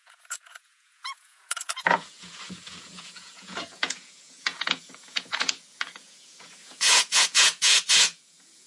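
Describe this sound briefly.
Bench work on a motorcycle brake caliper: clicks and knocks of parts being handled.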